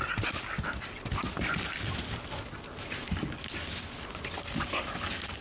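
A collie-type dog romping with a stick on a forest floor: quick scuffling paw steps, with the stick knocking and scraping over the ground in short sharp clatters.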